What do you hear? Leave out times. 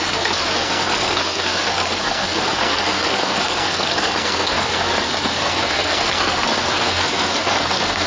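Steady rain falling on forest and grass, an even wash of sound with no breaks.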